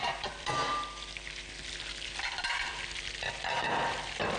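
Silicone spatula stirring and scraping kohlrabi and radish vegetables around a non-stick frying pan, several separate scrapes over a steady sizzle of frying.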